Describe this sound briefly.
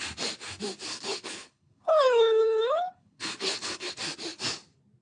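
A voice actor's dog whimpering and crying.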